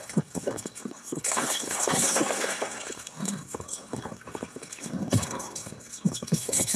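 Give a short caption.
A hooked splake thrashing at the water's surface beside the boat, splashing in uneven bursts.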